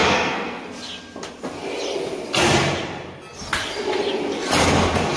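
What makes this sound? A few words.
sliding window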